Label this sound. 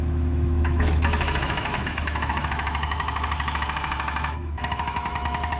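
reciprocating saw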